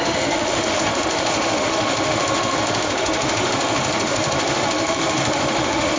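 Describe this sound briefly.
Singer Heavy Duty sewing machine starting up with a rising whine.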